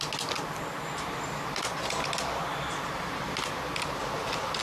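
Keys tapped in short irregular runs of sharp clicks, entering figures to add up a total.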